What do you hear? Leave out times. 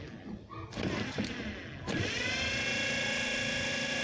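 12-volt DC motor run straight off a battery: a few sharp clicks as the wire is touched to it.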